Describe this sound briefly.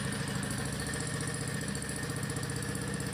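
A few faint clicks.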